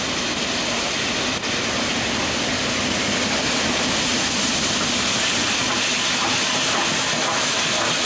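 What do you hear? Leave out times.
BR Standard Class 4 4-6-0 steam locomotive No. 75078 approaching and passing close by.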